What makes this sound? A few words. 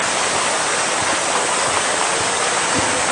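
splashing water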